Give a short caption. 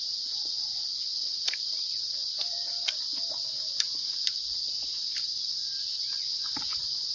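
A steady, high-pitched chorus of insects, crickets or cicadas, droning without a break.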